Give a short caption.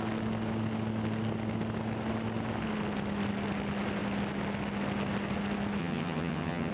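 RC Super Cub model plane's motor and propeller heard from the onboard camera: a steady drone over loud wind rush.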